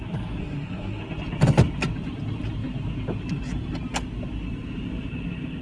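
Freight train of tank cars and covered hoppers rolling past: a steady low rumble with a few sharp metallic clicks and clanks, the loudest about one and a half seconds in.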